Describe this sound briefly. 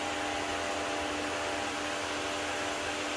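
Electric radiator cooling fan being test-run after fitting: a strong, steady motor hum with rushing air.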